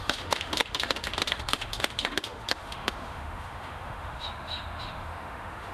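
Birds calling: a quick run of clicking, chattering calls for the first three seconds, then three short chirps a little over four seconds in, over a low steady background rumble.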